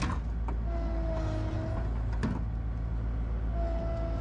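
Heavy diesel machinery running with a steady low engine drone, and sharp clanks just after the start, at about two-thirds of a second and about two and a half seconds in. Twice, a whine lasting about a second falls slightly in pitch.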